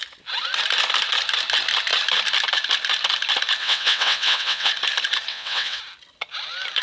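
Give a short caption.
A dog's metal collar tags jingling in rapid, rhythmic clicks as the dog humps.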